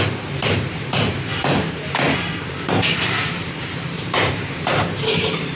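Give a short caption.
Heavy butcher's cleaver chopping lamb ribs on a wooden chopping block.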